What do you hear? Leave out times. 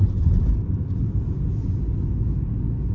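Opel Astra H being driven: a steady low rumble of engine and road noise, rising and falling slightly.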